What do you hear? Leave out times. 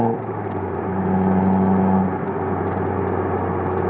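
Stage 1 tuned Ford Focus RS exhaust under hard acceleration.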